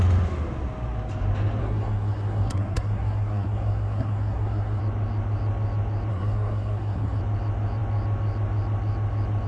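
Diesel shunting locomotive idling with a steady low hum. It is louder for the first half second, then settles lower. A faint high ticking repeats about two or three times a second, and there are two short clicks about three seconds in.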